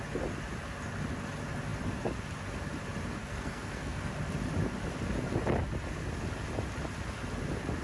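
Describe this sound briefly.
Motorized outrigger boat (bangka) running steadily under way, its engine a constant drone under wind buffeting the microphone.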